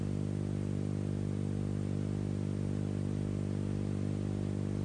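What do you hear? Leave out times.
A steady low hum with many even overtones, unchanging in pitch, slowly growing louder through the stretch.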